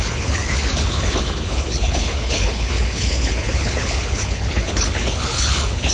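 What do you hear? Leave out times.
Freight train's boxcars and tank cars rolling past on steel wheels: a steady heavy rumble with continual clicking of wheels over the rail.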